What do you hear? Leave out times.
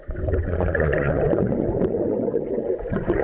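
Scuba diver's breathing heard underwater: continuous bubbling and gurgling of exhaled air from the regulator.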